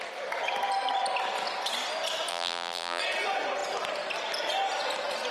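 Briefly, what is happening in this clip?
Indoor basketball game sounds echoing in a large hall: a basketball bouncing on a hardwood court, players' sneakers squeaking, and players and spectators calling out.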